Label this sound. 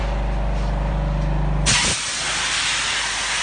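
sandblaster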